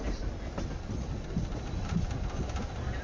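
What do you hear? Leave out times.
A passenger train running along the track: a steady low rumble with irregular knocks and clicks from the wheels over the rails.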